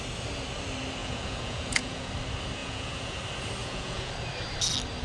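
Steady outdoor rumble on the action camera's microphone, with a single sharp click about two seconds in and a short run of clicks near the end as a spinning reel (Shimano Nasci 1000) is cast and its bail and handle worked.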